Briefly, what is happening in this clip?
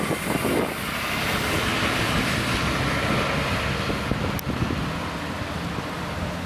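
Wind buffeting the microphone in irregular low thumps, with a truck passing on the road alongside.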